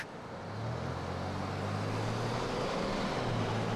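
A car driving, with engine drone and tyre noise on the road. The low engine note grows louder about a second in as the car pulls away, then holds steady.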